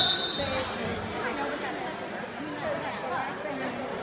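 Spectators shouting and calling out in a large gym hall, with a brief shrill whistle blast right at the start, the kind a wrestling referee blows to stop the action.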